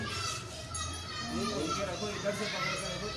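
Several people talking and calling at once, indistinct overlapping voices with no clear words.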